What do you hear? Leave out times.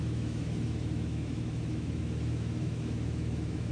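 A small propeller airplane's engine drones steadily in cruise, heard from inside the cabin. The drone is an even hum with a slow beat in its lowest note later on.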